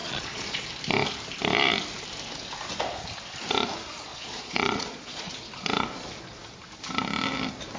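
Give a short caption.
Crowded fattening pigs grunting and calling: a dense, irregular run of short calls, several overlapping, some rising higher and louder.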